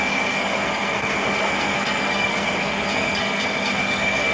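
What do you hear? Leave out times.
Union Pacific diesel locomotives running steadily at a standstill, a constant engine drone with a steady high whine on top.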